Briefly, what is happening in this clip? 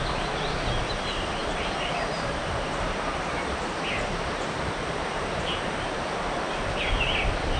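Birds chirping and whistling in short calls over a steady rushing outdoor noise.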